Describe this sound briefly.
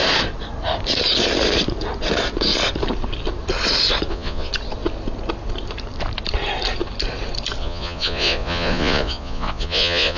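A person slurping noodles out of spicy soup and chewing them, with repeated loud slurps and wet chewing in between.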